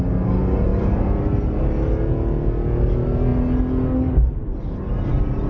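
BMW E46 M3's S54 straight-six accelerating hard, its engine note climbing steadily. The note drops briefly about four and a half seconds in as the SMG gearbox shifts up, then climbs again.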